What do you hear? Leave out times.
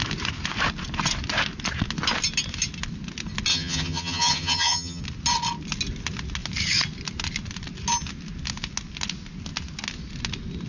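Wood campfire crackling with irregular pops, while steel tools clink and canvas rustles as they are handled.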